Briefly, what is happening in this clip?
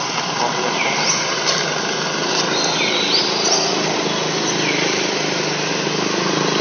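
Outdoor ambience.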